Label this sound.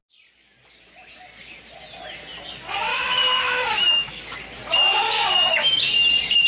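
shouting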